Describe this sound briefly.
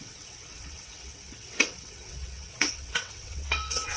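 A metal spatula clinks and scrapes against a steel plate and a metal kadai as fried potato pieces are pushed into frying masala. About five sharp clinks come at uneven intervals, and one late in the stretch rings briefly. A faint steady sizzle runs underneath.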